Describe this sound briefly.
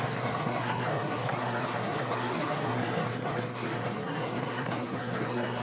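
Steady drone of a ship's engine and deck machinery.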